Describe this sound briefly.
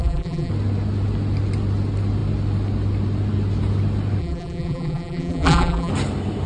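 Steady low hum.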